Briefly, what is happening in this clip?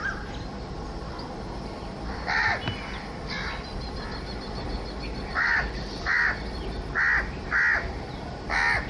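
Crows cawing repeatedly over the low rumble of an approaching train.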